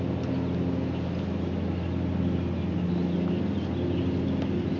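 Steady low hum of a boat motor running at an even speed, with no change in pitch or level.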